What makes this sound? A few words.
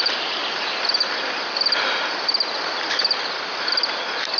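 chirping animal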